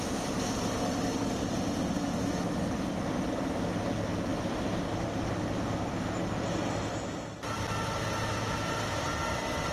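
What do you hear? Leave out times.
Claas Lexion combine harvester running steadily while harvesting corn, a loud constant machine noise of engine and threshing works.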